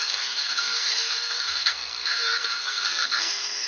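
Cordless DeWalt angle grinder with a cut-off wheel running and cutting through wire mesh, a loud steady hiss over a faint motor whine. It briefly lets up about two seconds in, then carries on cutting.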